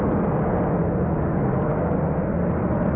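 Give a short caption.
Lockheed Martin F-35B's Pratt & Whitney F135 engine and lift fan running in STOVL mode as the jet flies slowly with its gear down.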